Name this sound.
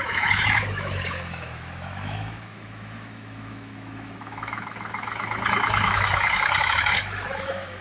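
tractor engine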